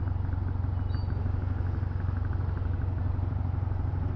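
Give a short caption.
Motorcycle riding in slow city traffic, heard from the rider's helmet camera: a steady low engine drone from the Honda CB150R's single-cylinder engine.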